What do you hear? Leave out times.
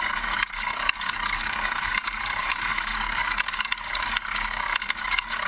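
Pedal-powered moonbuggy rolling over a rough gravel and obstacle course: a steady rumbling noise with many small clicks and rattles from the wheels and frame.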